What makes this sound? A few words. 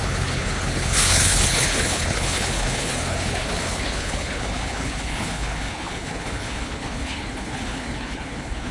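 traffic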